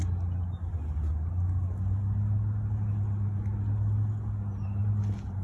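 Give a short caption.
Low steady hum of an idling vehicle engine.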